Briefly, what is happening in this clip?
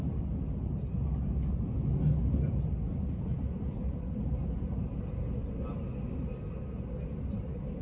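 Bombardier Class 387 Electrostar electric multiple unit heard from inside the coach while running at speed: a steady low rumble of wheels on rail, with faint scattered ticks.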